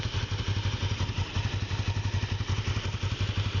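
Kawasaki Ninja 500R's parallel-twin engine idling steadily, a fast, even low pulse.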